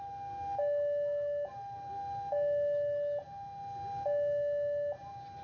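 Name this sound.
level crossing alarm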